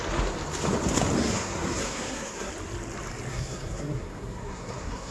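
Moving water: a steady wash of water noise, with a louder stretch of sloshing about half a second in that lasts about a second.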